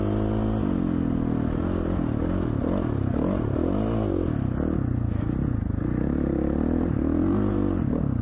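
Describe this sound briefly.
KTM 450 dirt bike's single-cylinder four-stroke engine being ridden, its note climbing and falling with the throttle.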